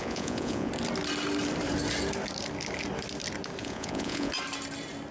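Paper crackling and crinkling as a spray-paint artist handles a sheet over the wet painting, with many small crackles and a short hiss from the spray can in the middle.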